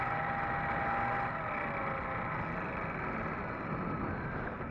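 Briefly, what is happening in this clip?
HobbyZone Super Cub RC airplane's electric motor and propeller whining steadily, with airflow noise on the underwing camera's microphone.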